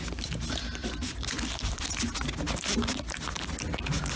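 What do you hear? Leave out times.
Young groundhog (woodchuck) chewing and tearing leafy greens.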